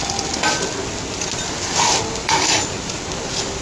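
Metal spatula clattering and scraping on a flat iron griddle as pieces of stuffed phulka are flipped: three clatters, the sharpest about two and a half seconds in. Underneath is a faint sizzle of oil on the hot griddle.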